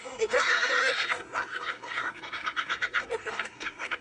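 A man and a woman laughing hard: a loud, high burst of laughter about half a second in, then quick rhythmic pulses of laughter.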